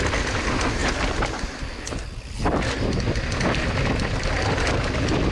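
Wind buffeting the microphone over the rumble of a mountain bike's tyres on a dry dirt trail at speed, with scattered clicks and rattles from the bike. The noise eases briefly a little before halfway, then picks up again.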